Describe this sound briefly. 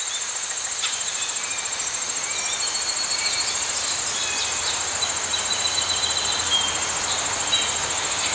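Forest ambience of insects chirring in a steady high drone.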